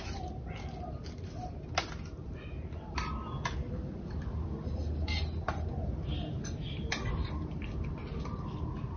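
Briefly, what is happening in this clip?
A metal spoon clinking and scraping against a small stainless steel bowl while mashing boiled egg, in irregular sharp clicks, a few of them louder taps.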